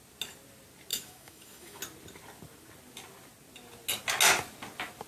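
Scattered faint clicks and taps of eating with a knife and fork at a plate, a second or so apart. A louder brief rustle comes about four seconds in.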